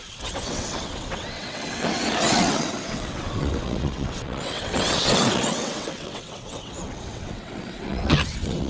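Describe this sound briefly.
1/8-scale Arrma Kraton EXB RC truck with a 4092-size brushless motor, whining as it accelerates and backs off in several swells, mixed with tyre noise on the rough pavement.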